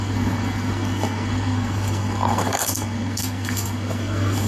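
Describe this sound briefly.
Cardboard box and plastic toy airplane parts being handled as the toy is pulled out of its box: scattered light knocks, clicks and scrapes.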